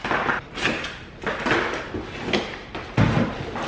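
Cardboard shipping box for a Dyson cordless vacuum being opened and unpacked: flaps pulled back and cardboard and packaging scraping and rustling in a series of short strokes, with a dull thump about three seconds in.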